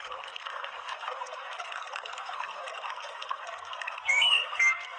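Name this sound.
leafbird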